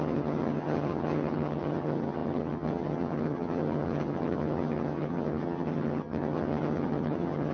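Steady rushing wind noise on the microphone, a constant roar with no clear motor tone and a brief dip about five and a half seconds in.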